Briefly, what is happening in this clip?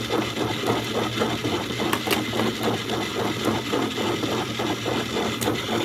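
Small electric motor of an egg-decorating spinner running steadily, turning the egg with an even rhythmic rattle.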